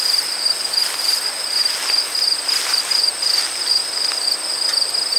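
Steady high-pitched insect chirping, a fast pulsing trill that never stops, with a few soft rustling steps along the garden path.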